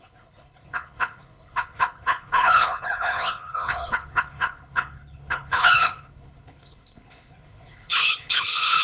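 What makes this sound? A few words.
rooster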